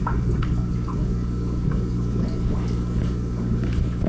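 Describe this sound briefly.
Home aquarium's water trickling and dripping over a steady low hum from its running pump or filter.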